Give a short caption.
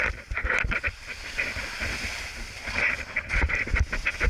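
Skis hissing and scraping over soft spring snow on a run down.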